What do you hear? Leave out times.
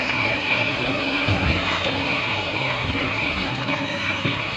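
Battery-powered ride-on toy walking tractor driving along, its electric motor and gearbox giving a steady whine at several fixed pitches.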